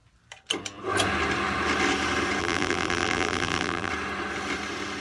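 A couple of clicks, then a benchtop pillar drill's motor starts about a second in. It runs steadily, spinning a Scotch-Brite abrasive wheel in its chuck.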